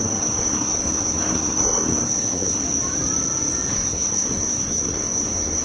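Insects trilling without a break, one steady high-pitched tone, with a few faint ticks from the wood being handled.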